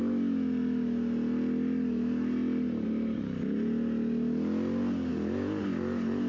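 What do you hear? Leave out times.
Can-Am Renegade XMR 1000 ATV's V-twin engine, fitted with RJWC dual exhaust pipes and a Monster Tune, running under way.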